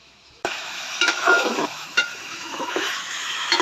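Chicken pieces sizzling as they fry in ghee in a metal pot, with a metal ladle stirring and clinking sharply against the pot several times. The sizzle starts about half a second in.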